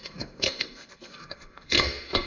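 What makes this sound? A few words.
wheel and sockets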